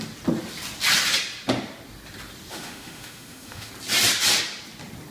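Velcro straps on a hard bass flight case being ripped open: two short tearing rips, about three seconds apart. A couple of light knocks from handling the case come in between.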